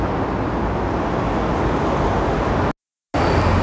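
Steady city street traffic noise, a continuous low rumble of passing road vehicles, broken by a brief dead-silent gap about two and a half seconds in.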